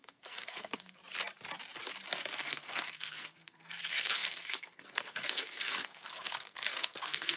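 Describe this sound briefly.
Green 260Q latex modelling balloons squeaking and rubbing against each other and against hands as they are twisted and folded into shape.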